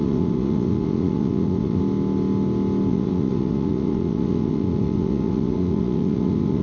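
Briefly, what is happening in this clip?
Cabin noise inside a Boeing 777-200 in flight after takeoff: the twin jet engines and airflow make a loud, steady drone with a strong low hum and several fainter steady tones above it.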